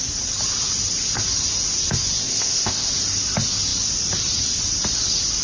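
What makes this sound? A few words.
insects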